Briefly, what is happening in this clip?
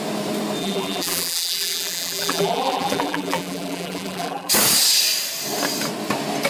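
Manual pneumatic riveting machine setting rivets in brake shoe linings.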